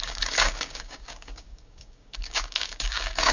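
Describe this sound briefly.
Foil wrappers of baseball trading-card packs being torn open and crinkled, one pack after another.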